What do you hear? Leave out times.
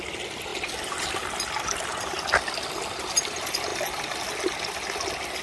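Shallow stream trickling over stones, with a few faint ticks of water.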